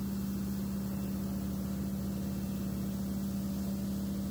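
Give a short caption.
Steady drone of a T-6 Texan's Pratt & Whitney R-1340 Wasp radial engine in cruise flight, heard from inside the cockpit, with a constant low hum and slipstream noise.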